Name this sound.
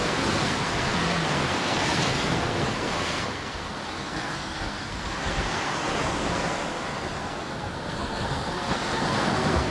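surf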